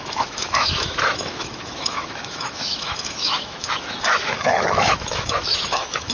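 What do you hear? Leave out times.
A dog running and playing on grass: quick scattered rustling patter from its paws and its breath.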